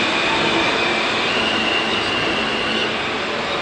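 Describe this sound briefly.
New York City Subway train running on the rails, with the rumble of the cars and wheel squeal in several high, held tones that shift in pitch.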